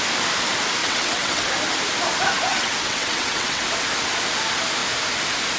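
Steady rush of water pouring down a water ride's flume chute, with faint voices about one and a half to two and a half seconds in.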